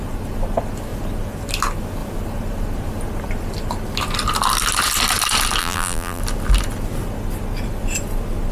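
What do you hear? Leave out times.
Close-up eating sounds: a person chewing toast.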